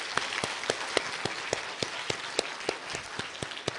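Audience applauding, the many claps thinning and dying down toward the end.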